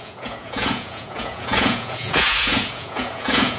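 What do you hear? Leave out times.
1912 IHC 25 HP Type D Titan tractor engine firing unevenly, about a dozen sharp exhaust bangs at irregular gaps, with quieter clatter in between. It is the engine's first running in nearly 100 years.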